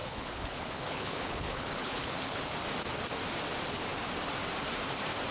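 Steady rain falling, an even hiss with a few faint sharp drop ticks.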